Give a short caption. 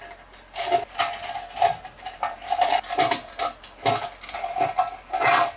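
Irregular clicks, taps and knocks of parts being handled and fitted by hand.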